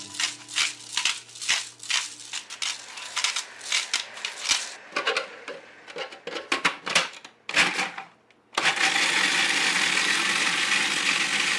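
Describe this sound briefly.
Cuisinart food processor.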